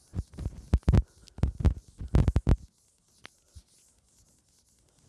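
Whiteboard eraser scrubbing across a whiteboard in quick, irregular strokes that knock and rub against the board for about three seconds, then stop.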